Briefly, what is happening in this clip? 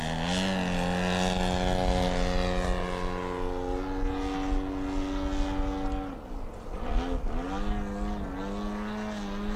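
Radio-controlled aerobatic plane's motor and propeller in a prop-hang hover.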